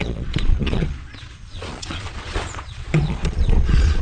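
Handling noise from a hand-held camera: irregular light clicks and knocks with rustling over a low rumble, louder again near the end.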